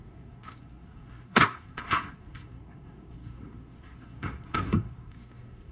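Foil sample trays set down on a drying oven's wire rack with two sharp clicks about one and a half seconds in, then the metal oven door pushed shut and its handle latched with a few clicks near the end. A faint steady tone runs underneath.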